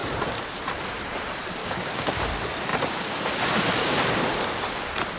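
Footsteps of several people crunching on a pebble beach, with clicks and rattles from carried gear, over a steady hiss.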